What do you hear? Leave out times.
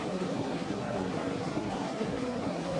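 Passenger train cars rolling past on the track: a steady rumble and rattle of wheels and cars.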